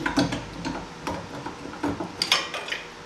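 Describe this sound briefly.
Scattered metal clinks and knocks of hand work in an LS V8's engine bay as the transmission dipstick tube is worked loose and pulled out.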